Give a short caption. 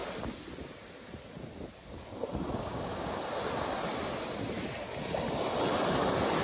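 Black Sea surf breaking on a pebble beach, waves washing up over the stones and drawing back.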